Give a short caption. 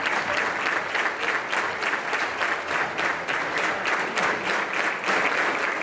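Large audience applauding steadily, a standing ovation that fills the hall.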